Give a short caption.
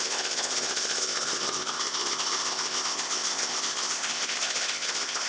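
Four-blade chaff cutter driven by a 5 HP electric motor, running steadily while chopping green fodder for silage, the cut fodder blowing out of its flywheel chute.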